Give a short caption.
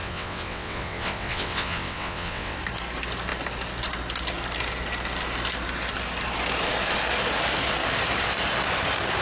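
HO-scale model train running around the layout: the locomotive's small electric motor hums and the wheels click along the rails.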